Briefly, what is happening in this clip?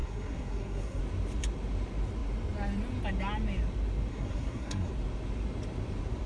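Steady low rumble of a car's tyres and engine heard from inside the cabin while driving, with a few brief, quiet voices.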